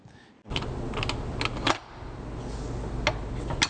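Shop machinery sounds: a steady low motor hum with scattered metallic clicks and clatter, starting just under a second in after a short quiet gap.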